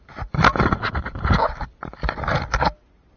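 Arrows in a quiver rattling and scraping right against the microphone as they are handled, a dense run of clicks and scrapes with a sharp knock about half a second in.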